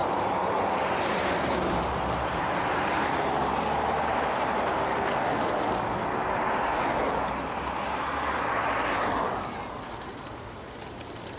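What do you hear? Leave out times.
Road traffic passing close by: several vehicles swell up and fade away one after another.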